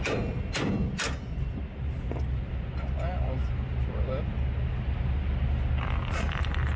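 Three sharp metal strikes about half a second apart, a hammer driving a punch held in locking pliers against a trailer axle's spindle nut to break the seized nut free so a failed wheel bearing can come out. A cluster of light metallic clicks follows near the end, over a steady low rumble.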